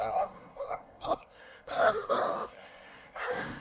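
An old man's voice groaning and gasping without words, with a sharp breathy burst like a cough or gasp about three and a half seconds in: sounds of a man in discomfort who says he is sick.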